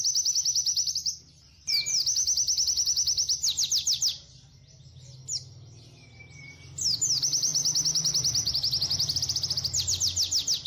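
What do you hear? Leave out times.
A small songbird singing loudly in long phrases of very rapid, high trills and chatter.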